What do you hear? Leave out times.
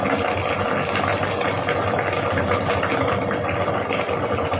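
Soyabean and potato curry simmering in a kadhai under an upturned steel plate used as a lid: a steady bubbling with faint small pops throughout.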